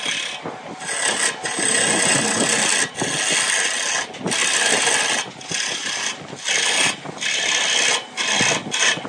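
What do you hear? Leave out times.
Hand turning tool cutting into a wooden vase blank spinning on a wood lathe: a hissing, scraping cut in repeated passes, broken by many short gaps.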